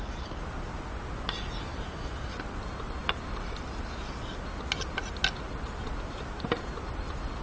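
A handful of sharp clicks and taps, with a quick run of three a little past halfway, from a carbon-steel knife against a wooden cutting board as sliced cabanossi is scraped off into a cook pot. A steady low rumble lies underneath.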